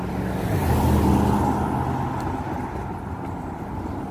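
A car passing close by on the road, its engine note swelling about a second in and then fading, over steady traffic noise.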